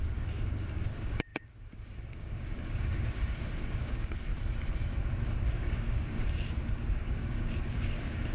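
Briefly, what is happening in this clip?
Wind buffeting the camera's microphone over a steady low ATV engine rumble while riding.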